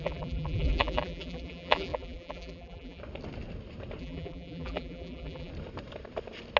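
Mountain bike rolling down a dirt and gravel trail: a steady low rumble of tyres over the ground, with irregular sharp clicks and rattles from the bike as it bounces over the bumps.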